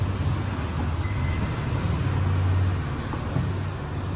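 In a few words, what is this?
rumble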